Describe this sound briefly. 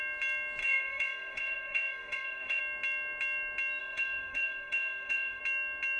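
Railroad grade-crossing warning bell ringing rapidly and steadily.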